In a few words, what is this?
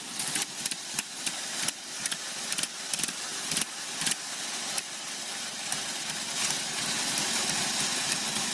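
riding mower engine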